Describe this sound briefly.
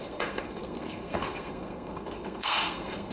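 3D-printed PLA plastic pattern pieces clicking and knocking as they are handled and clipped together on a workbench: a few small knocks.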